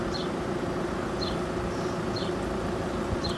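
A steady hum, with a short, high, falling chirp repeating about once a second.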